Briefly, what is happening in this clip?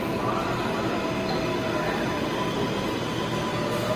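R142-series New York City Subway train pulling slowly into the station and coming to a stop: a steady rumble of wheels and motors.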